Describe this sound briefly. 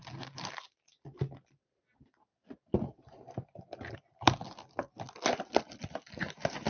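Foil trading-card packs and a blaster box's cellophane wrap crinkling and tearing as they are handled and opened.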